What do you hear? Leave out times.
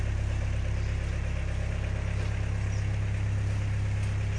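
Tractor engine idling with a steady low drone.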